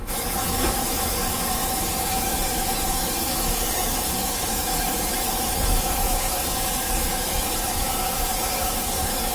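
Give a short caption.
Aerosol spray can held down in a long, unbroken hiss with a faint steady whistle in it, spraying sealant into an opened ceiling cavity.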